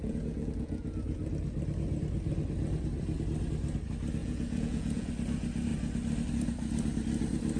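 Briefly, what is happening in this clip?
Honda CBX550F's air-cooled inline-four engine idling steadily through its chrome aftermarket muffler, at an even pitch with no revving.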